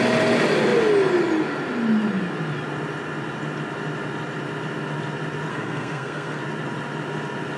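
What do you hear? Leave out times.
ECOVACS DEEBOT T30 OMNI docking station auto-emptying the robot's dustbin.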